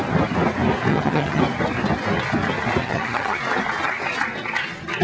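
Large indoor crowd applauding and cheering, dense and loud, dropping away near the end.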